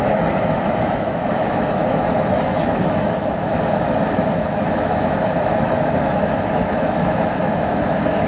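Propane burner under a large stockpot of water running with a steady roar, heating the water toward a boil.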